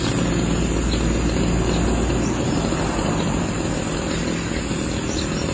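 Steady outdoor background noise with a low, engine-like hum underneath, like distant traffic, and no single event standing out.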